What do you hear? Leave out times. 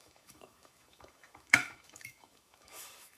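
Knife and fork clinking and scraping on a plate, with chewing in between. Scattered sharp clicks.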